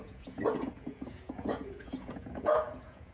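A dog barking: four short barks about a second apart, the last one the loudest.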